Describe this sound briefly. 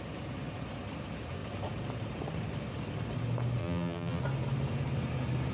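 Toyota 4Runner SUV running at low speed as it drives over a flashlight lying on the driveway.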